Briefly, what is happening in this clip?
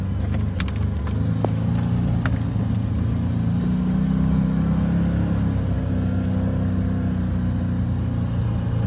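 Can-Am Maverick Sport X RC side-by-side's Rotax V-twin engine running as it drives a dirt trail, its pitch rising and falling with the throttle. A few sharp clicks are heard over the engine.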